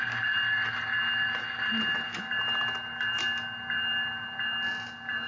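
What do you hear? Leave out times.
HO scale model train running on its track: a steady high-pitched whine with irregular small clicks and ticks of the wheels and running gear.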